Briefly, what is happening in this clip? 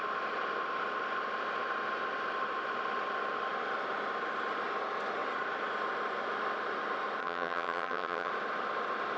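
Metal lathe running under power while a threading tool takes cutting passes on a steel shaft for Acme threads: a steady mechanical hum with a few held tones.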